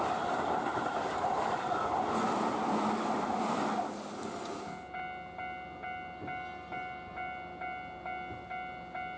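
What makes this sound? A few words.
train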